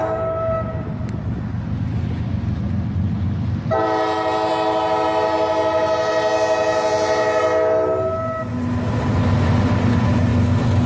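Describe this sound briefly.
Norfolk Southern freight train's lead GE C40-9W locomotive sounding its horn for a grade crossing in four blasts.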